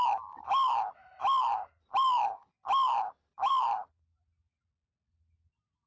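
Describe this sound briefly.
Zebra dove calling.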